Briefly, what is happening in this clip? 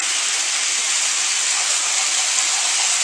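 Many battery-powered Thomas & Friends Trackmaster toy engines running at once on plastic track, their small motors and wheels making one steady, dense whirring hiss.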